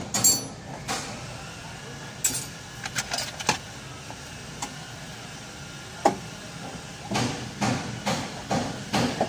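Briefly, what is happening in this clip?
Repeated hammering.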